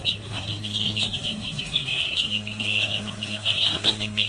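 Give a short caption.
Brood of ten-day-old chicks peeping, many short high chirps overlapping with no break, over a steady low hum.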